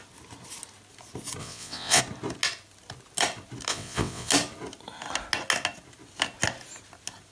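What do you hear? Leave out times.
Flat-blade screwdriver prying at a hard plastic bottle security cap, making irregular clicks, taps and scrapes of metal on plastic as it works at the cap's hinge rivet.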